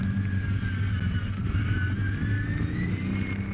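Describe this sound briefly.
Racing ride-on lawn mower's engine running hard, heard up close from a camera mounted on the mower, its pitch rising and falling again and again as the driver gets on and off the throttle round the track.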